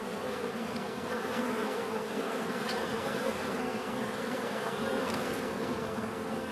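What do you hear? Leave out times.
Many bees buzzing together in a beehive: a steady, dense hum that holds without a break.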